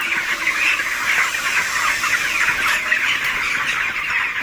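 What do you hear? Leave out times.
A large flock of young broiler chickens calling, a dense, steady chorus of many overlapping calls.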